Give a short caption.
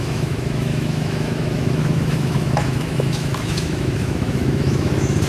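Steady low engine hum, like a motor vehicle running, with a few faint clicks on top.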